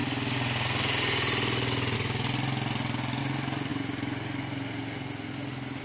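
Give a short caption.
Suzuki LTZ400 quad bike's single-cylinder four-stroke engine running at low revs as it rides slowly, its level rising and falling a little.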